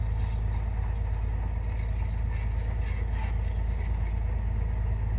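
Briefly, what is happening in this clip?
Crawler bulldozer's diesel engine running steadily, with intermittent metallic clanks from its tracks.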